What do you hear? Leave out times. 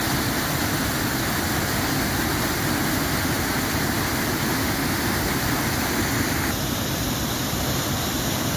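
Loud, steady rushing of churning river water over rapids and a rocky waterfall.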